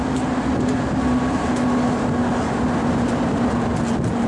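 Steady engine and road noise from inside a moving vehicle, with a constant low drone and occasional light rattles.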